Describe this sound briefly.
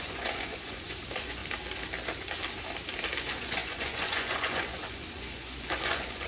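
Scrambled eggs sizzling in a frying pan while a slotted spatula stirs and scrapes them around the pan.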